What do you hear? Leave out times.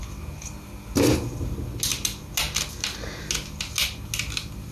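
A hand screwdriver driving a screw into a 3D-printed plastic part, with the parts handled.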